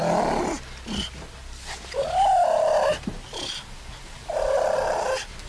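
Cougar calling: three rough, snarling calls about two seconds apart, the middle one the loudest, with a pitch that rises and then falls.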